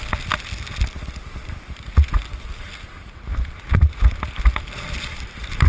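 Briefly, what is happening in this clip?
Skis sliding through deep powder snow close to the camera.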